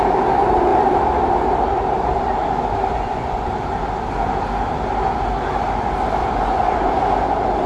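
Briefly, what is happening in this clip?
Interior running noise of a Cologne Stadtbahn light-rail car under way: a steady rumble with a droning hum.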